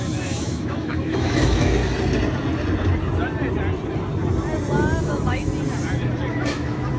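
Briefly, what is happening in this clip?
Crowd chatter over a loud, steady low rumble from the scare zone's sound system, with several short hissing blasts from fog effects.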